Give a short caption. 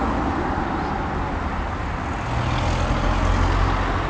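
Road traffic on a busy street: cars and vans passing one after another in slow swells.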